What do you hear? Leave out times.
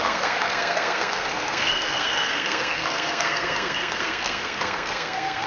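Audience applauding.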